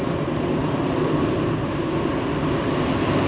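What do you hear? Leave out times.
Double-stack intermodal freight train approaching and passing.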